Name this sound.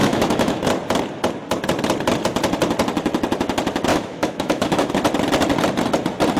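gunfire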